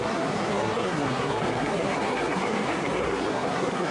waterfall and birds chirping
The sound of a rushing waterfall with birds chirping in the background
waterfall, nature, ambient, stream, water, ambience, birds, field-recording, river, rapids